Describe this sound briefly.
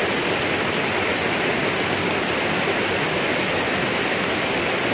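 Steady rain falling on garden plants, an even hiss with a few louder drops ticking now and then.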